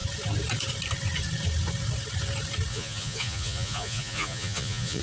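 Scattered light metal clicks and taps as a drum brake shoe and its springs are worked into place on the backing plate of a Kia Bongo's brake, over a steady background hiss and low rumble.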